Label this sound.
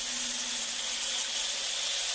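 hiss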